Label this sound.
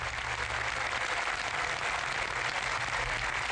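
crowd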